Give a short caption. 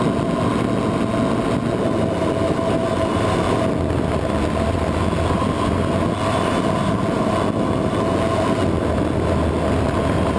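Multirotor drone's electric motors and propellers in flight, heard from the camera on the craft: a loud, steady buzzing hum over a rush of wind and propeller noise, its pitch shifting only slightly.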